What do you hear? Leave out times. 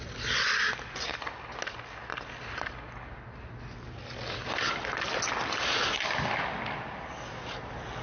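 Hockey skate blades carving and scraping on rink ice in several hissing bursts.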